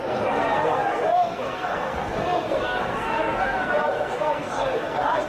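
Distant voices of players and spectators at a football ground, a low murmur of chatter.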